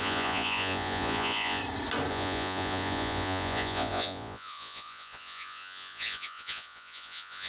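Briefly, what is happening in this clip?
Benchtop drill press running, its twist bit cutting into a metal part held in a drill-press vise and lubricated with cutting oil.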